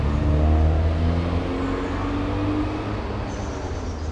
Moscow, Shipilovskiy pr. - Morning, Street Cleaning
Street cleaning, Street traffic